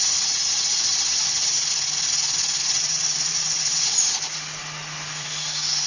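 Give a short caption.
Turbocharged Toyota Avanza Veloz 1.5 at highway speed on light throttle, heard from the cabin: a steady high-pitched turbo spool whistle over a low engine drone.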